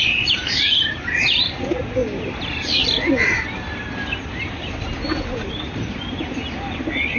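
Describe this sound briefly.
Morning chorus of several wild birds: many short high chirps and tweets throughout.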